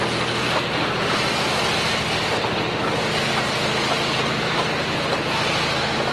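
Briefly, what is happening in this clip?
Freight train of hopper cars rolling past at low speed: a steady rumble and wheel clatter, with a low engine drone underneath.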